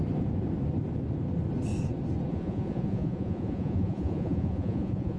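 Steady low rumble of engine and airflow noise inside the cabin of an Airbus A321-231, heard from a window seat over the wing. The sound briefly cuts out at the very start.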